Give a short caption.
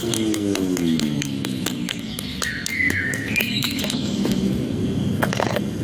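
A small hand hoe chopping into stony soil.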